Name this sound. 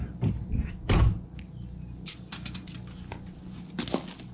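door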